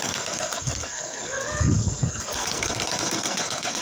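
Domestic pigeons' wings flapping as the flock takes off and flies: a quick run of soft wing beats. Faint chirps of other birds come through about halfway and again near the end.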